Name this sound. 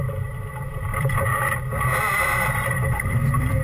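off-road vehicle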